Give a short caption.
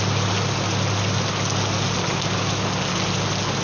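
Gentle rain sounds as an even, steady wash, over low droning binaural-beat tones that pulse rapidly.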